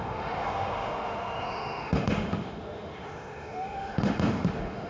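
Aerial fireworks shells bursting with sharp bangs: a pair about two seconds in and three more in quick succession about four seconds in, with faint high tones sliding in pitch between the bursts.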